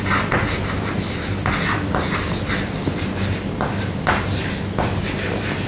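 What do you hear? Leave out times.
Chalk writing on a chalkboard: faint scratching strokes with scattered sharp taps of the chalk against the board, over a low steady hum.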